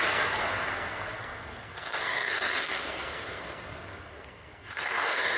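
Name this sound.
masking tape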